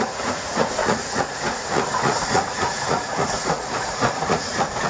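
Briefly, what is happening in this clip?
GNR N2 class 0-6-2 tank steam locomotive No. 1744 working a train away.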